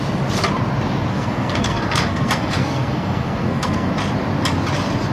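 Light clicks and rattles of a small wire birdcage as a hand works at it and reaches inside, several sharp ticks spread over a few seconds, over a steady low background rumble.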